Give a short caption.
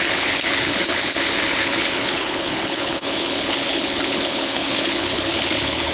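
Slices of marinated Korean BBQ meat sizzling steadily on a hot ridged grill pan, with a few sharp clicks of metal tongs against the pan as the meat is turned.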